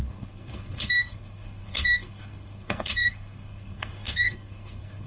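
MILESEEY MC616 multimeter's rotary selector switch clicked through four positions, about one a second, each click followed at once by a short high beep from the meter.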